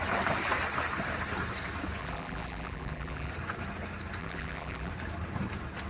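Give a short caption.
Maruti 800's small three-cylinder petrol engine running at low speed with a steady low hum, its tyres crunching over a rough, stony dirt track.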